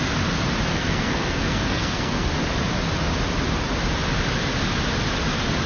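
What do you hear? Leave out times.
Water pouring over a waterfall, a steady, unbroken rush.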